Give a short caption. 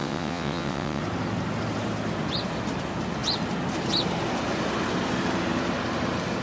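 Road traffic: motor vehicles running and passing in a steady wash of street noise, with a few brief high clicks or pings.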